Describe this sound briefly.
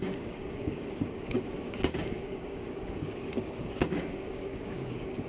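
Slide hammer on a body-shop dent puller knocking against its stop as it pulls out a dent in a steel quarter panel: sharp knocks at uneven intervals.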